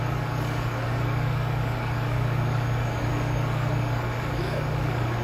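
Steady low rumble and hum in an underground subway station as a New York City subway train approaches slowly through the tunnel.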